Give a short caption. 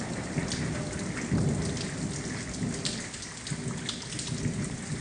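Rolling thunder over steady rain.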